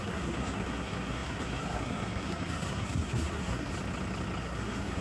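A pump's motor running steadily with a low, even hum, pumping water out of a swamped boat. Two short knocks come about two and a half seconds in.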